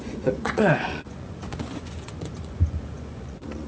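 Light clicks and taps of a toy putter and plastic golf ball on an artificial-turf putting mat, with a low thump near the three-second mark. A brief vocal sound comes about a second in.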